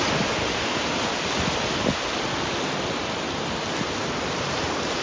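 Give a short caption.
Small waves breaking and washing up on a sandy beach.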